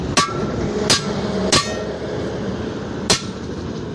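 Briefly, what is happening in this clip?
Hand hammer beating on a 1000-20 truck tyre at its steel wheel rim while the tyre is fitted.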